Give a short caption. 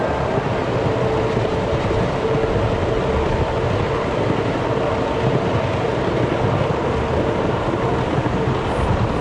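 Ride-on miniature train running steadily along its track, heard from aboard: a continuous rumble of wheels on rails with a faint steady tone over it.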